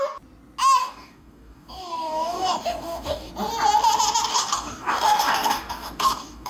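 Babies laughing: a baby's giggles, then after a short pause a toddler's high-pitched wavering squeals and bursts of laughter.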